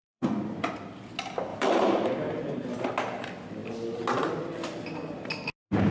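Knocks and clicks of shooting gear being handled, including a rifle case being opened, in a hard-walled room. One loud sharp knock comes about two seconds in, and the sound drops out briefly twice.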